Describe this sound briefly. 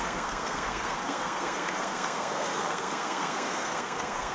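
River water rushing steadily over a shallow cobble bed.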